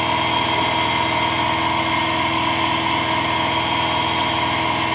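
Electric motor running steadily, spinning a wooden disc set with magnets past a copper tube coil: an even, continuous hum made of many steady tones. The motor is under load, drawing around 700 watts.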